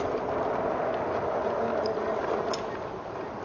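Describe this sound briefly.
Steady wind and rolling noise from a RadMini Step-Thru fat-tyre electric bike ridden along a sidewalk.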